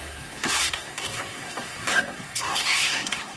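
Slotted spatula stirring and scraping spiced mutton and onions around a pot, the meat sizzling as it fries. Several quick scraping strokes, the loudest about two and a half seconds in.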